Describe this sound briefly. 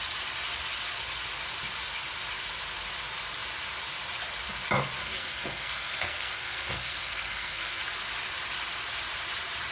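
Diced potatoes sizzling in hot oil in a non-stick frying pan, the sizzle strongest just after they go in and slowly dying down. A wooden spatula stirs them, knocking against the pan a few times.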